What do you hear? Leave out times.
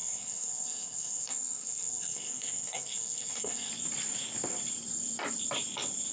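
Crickets chirping in a steady, high-pitched, continuous trill.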